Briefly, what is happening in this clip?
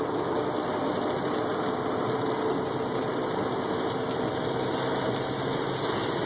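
Steady diesel engine and tyre noise heard inside a semi-truck's cab while driving on a wet highway.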